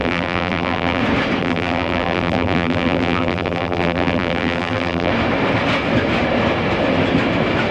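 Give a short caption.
Freight train passing.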